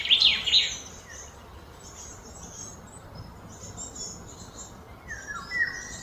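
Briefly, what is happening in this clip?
Birds chirping.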